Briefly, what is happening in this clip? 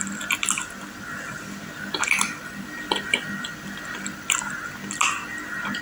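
Close-miked mouth sounds of a person chewing soft cream cake.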